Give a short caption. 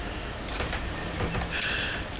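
Computer keyboard typing, faint: scattered keystrokes in short quick bursts with pauses between them.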